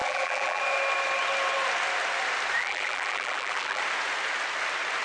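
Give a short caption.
Arena audience applauding steadily after an ice dance exhibition.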